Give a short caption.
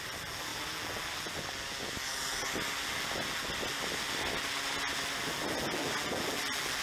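Cuta-Copter fishing drone's propellers buzzing as it descends and lands. The motor pitch wavers and shifts as the drone holds steady against gusty wind.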